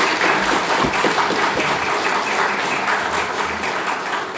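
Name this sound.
applause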